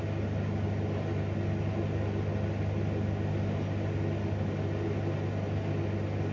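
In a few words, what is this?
washing machine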